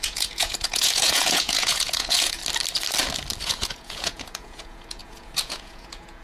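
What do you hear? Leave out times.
The plastic-foil wrapper of a Mosaic basketball card pack being torn open and crinkled.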